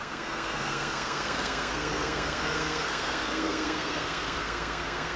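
Road traffic running steadily along the highway, a continuous rumble and tyre hiss that swells slightly in the middle.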